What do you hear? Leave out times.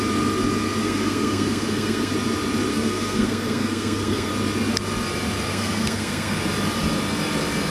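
Protemp PT-70T-AFA 21 kW diesel forced-air heater starting: its fan and burner come on with a quick rise.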